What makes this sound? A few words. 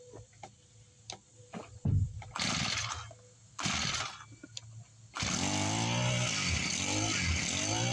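string trimmer engine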